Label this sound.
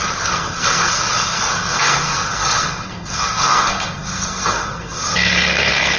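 power tool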